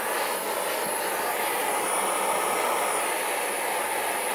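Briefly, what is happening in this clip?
Handheld gas torch burning with a steady rushing hiss, its flame played on a jet-pump impeller and driveshaft to heat the seized threads loose.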